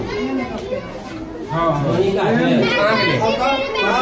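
A crowd of schoolchildren's voices in a large room, many talking at once, growing louder about two seconds in.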